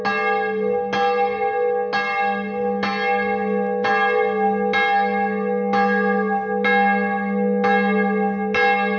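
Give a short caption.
Bronze church bell from 1658, tuned to G sharp, swinging in full peal with its clapper striking in a steady, even rhythm. Each stroke rings on into the next, so a low hum and the bell's higher partials sound without a break.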